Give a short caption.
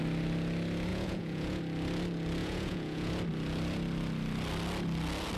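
Hot rod's exposed V8 held at high revs through a long burnout, its rear tyres spinning and hissing on the asphalt.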